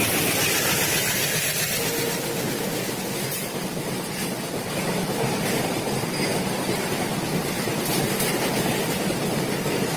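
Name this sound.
freight train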